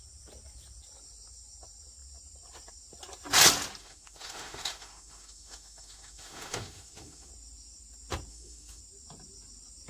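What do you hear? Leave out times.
Steady high chirring of insects, with scattered sharp clacks and knocks of split bamboo strips and poles being handled and fitted into a woven bamboo coop wall.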